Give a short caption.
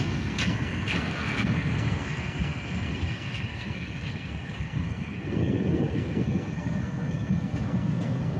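Freight train of covered wagons rolling past: a steady rumble of wheels on rail.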